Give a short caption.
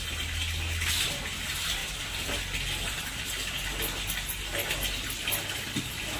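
Hand-milking a water buffalo: streams of milk squirting from the teats into a small vessel, a steady liquid spraying and splashing.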